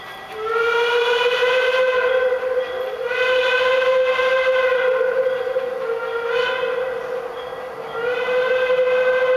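Two-foot gauge steam locomotive's whistle blowing: two long blasts, a short one, then another long one, the pattern of a grade-crossing signal. Fainter train running noise lies underneath.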